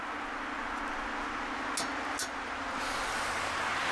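Highway traffic passing close by: a steady rush of tyres and engines that swells in the middle. Two sharp clicks come about two seconds in.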